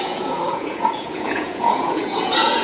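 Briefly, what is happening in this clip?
Pregnant sows in steel gestation crates grunting and squealing as they are driven out.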